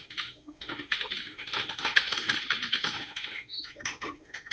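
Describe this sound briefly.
Typing on a computer keyboard.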